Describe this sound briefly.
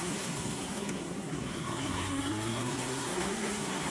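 Kubota tractor's diesel engine running steadily as the tractor drives its iron cage wheels through a flooded rice paddy.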